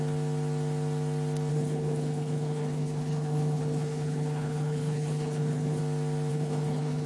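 Steady electrical mains hum: a low, unchanging buzz with many evenly spaced overtones, typical of a ground-loop hum in an audio signal chain.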